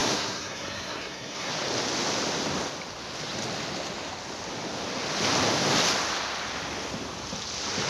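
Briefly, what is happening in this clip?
Small sea waves washing in and breaking on a pebble beach, rising and falling in surges.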